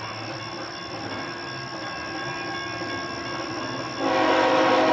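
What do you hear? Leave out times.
Approaching freight train.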